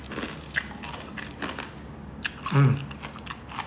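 Crisp pork back-fat chicharon crunching as it is chewed close to the microphone: a run of sharp, irregular crackles. A brief voiced sound comes about three seconds in.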